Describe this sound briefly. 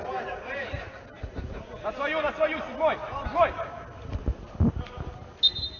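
Footballers' voices calling and talking across a large indoor football dome, with a few sharp knocks of the ball.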